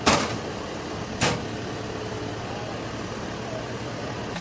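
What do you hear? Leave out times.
Loud, steady running noise of Navy MH-60S helicopter turbine engines and rotors on a flight line, broken by hard edits.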